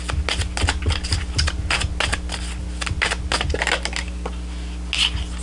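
A deck of tarot cards being handled as a card is drawn: a run of quick, irregular clicks and light snaps of card edges for about four seconds, then a few more near the end.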